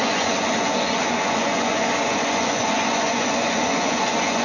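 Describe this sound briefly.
Potato fries deep-frying in a wide aluminium pan of hot oil over a gas burner: a steady, dense sizzle.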